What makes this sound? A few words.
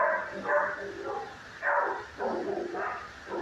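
dog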